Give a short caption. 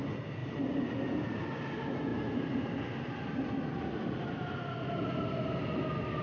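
Busan Metro Line 2 electric subway train running into a station close by: a loud rumble of wheels on rail under several electric motor tones that fall steadily in pitch as the train brakes.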